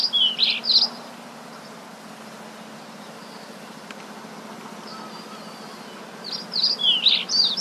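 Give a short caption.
A recording of birds chirping in quick, darting calls, in two bursts.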